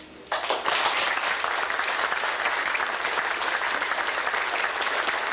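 Audience applauding, breaking out about half a second in and holding steady.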